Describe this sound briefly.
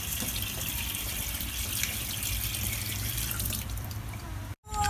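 Kitchen tap running, its water splashing over beetroots rubbed by hand and into a stainless steel sink.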